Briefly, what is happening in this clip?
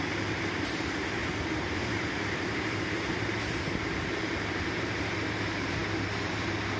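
Diesel engine of a vibroseis truck running steadily at a constant speed.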